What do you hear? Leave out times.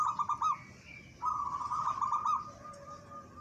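Zebra dove (perkutut) cooing over and over, each coo a quick stuttering trill of notes.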